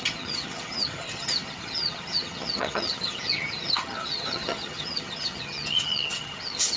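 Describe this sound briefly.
A kitchen knife cutting and shaving the sheaths off fresh bamboo shoots.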